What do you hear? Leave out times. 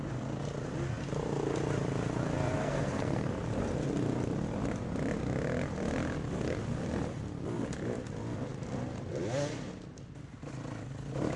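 Several enduro dirt bike engines revving hard under load as the bikes climb a trail section, their pitch rising and falling over and over as the throttle is worked.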